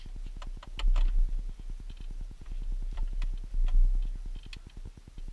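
Scattered clicks and knocks of hands working behind the dashboard of a 1989 Chevy Suburban, feeling for the heater core pipes through the firewall, over a low rumble and a fast, even ticking.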